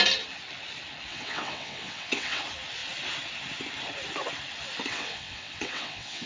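Steel spatula stirring and scraping spiced vegetables in a steel kadai over the heat, with a soft frying sizzle underneath. Sharp clacks of the spatula striking the pan come just after the start and again about two seconds in, with a lighter one near the end.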